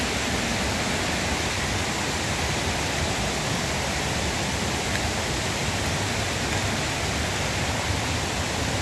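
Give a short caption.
Steady rush of a river running after heavy rains, an even roar of water.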